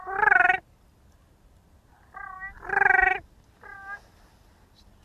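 Brant calling: rolling, guttural cronk calls, four in all. Two loud, close calls come near the start and about two and a half seconds in, with two fainter calls around the second one.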